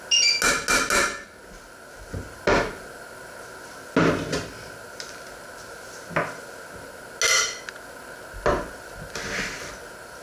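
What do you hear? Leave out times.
Metal spoon knocking and scraping against a stainless steel pot as food is spooned out: a series of sharp metallic clinks, several ringing briefly.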